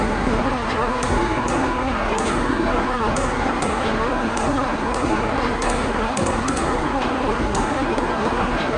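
Scattered computer mouse and keyboard clicks, irregular, about one or two a second and some in quick pairs, over a steady hiss.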